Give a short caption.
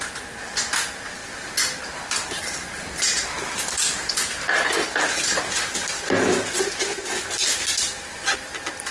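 Irregular light clicks and taps of small hard objects being handled and set down.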